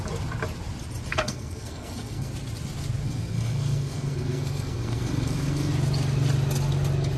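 A motor vehicle's engine runs as a steady low hum that comes up about two seconds in and holds. Before it, short scraping clicks come from a hand shredder cutting strips from a green papaya.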